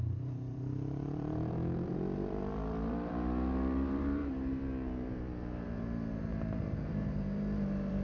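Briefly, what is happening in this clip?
1993 Suzuki GS500E's air-cooled parallel-twin engine through a Takkoni slip-on exhaust with its dB-killer fitted, heard from the rider's seat while riding hard.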